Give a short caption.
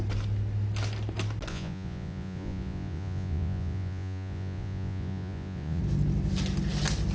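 A flat paint stick tapping and scraping across a wet acrylic-coated canvas as the paint is spread out.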